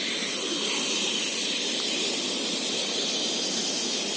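Steady rush of sea surf breaking on a sandy beach.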